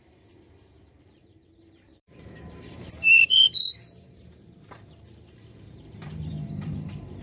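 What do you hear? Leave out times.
Hill blue flycatcher (tledekan gunung) singing.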